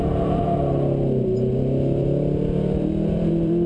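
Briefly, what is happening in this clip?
Lotus Elise S1's mid-mounted Rover K-series four-cylinder heard from inside the open cockpit, pulling hard through the gears with sharp pitch drops at each upshift.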